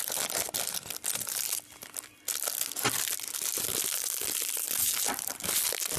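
Clear plastic sleeve crinkling and crackling in irregular bursts as a phone flip cover is unwrapped and pulled out of it, with a short lull about two seconds in.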